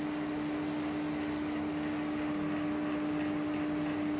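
S&T TIPL-4 precision tool room lathe running with its power cross feed engaged, the cross slide moving in the reversed direction. A steady mechanical hum with one strong held tone.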